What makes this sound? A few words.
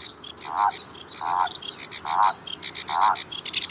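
frog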